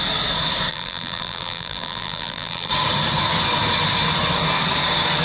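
Sawmill machinery running steadily: a low hum with a high whine and hiss over it.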